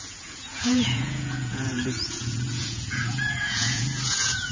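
A rooster crowing, over a steady high-pitched whine, with a sharp crunch about a second in.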